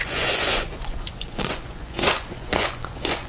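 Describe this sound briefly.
Mouth crunching and chewing a dried, salted zebra tarantula: a dense crackle as it is bitten into.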